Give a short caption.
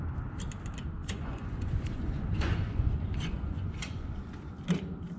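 Brake shoe return spring being stretched onto the anchor pin of a 1966 Ford Mustang's 9-inch front drum brake with a brake spring tool. Metal scraping and creaking, with a few sharp metallic clicks.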